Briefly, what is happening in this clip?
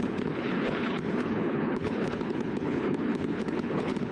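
Fireworks going off in a dense, unbroken barrage of bangs and crackling, many bursts overlapping into a constant rumble with no pause.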